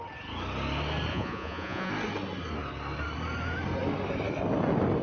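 Small motorbike engine pulling away and running as the bike rides along, with wind rush growing louder near the end.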